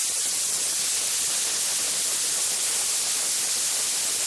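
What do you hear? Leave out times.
HDPE pipe shredding and washing line running: a loud, steady rushing noise from the machinery.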